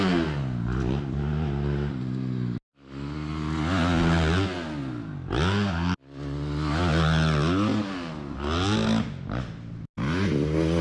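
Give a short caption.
Dirt bike engine revving up and down over and over as the rider tries to pop wheelies.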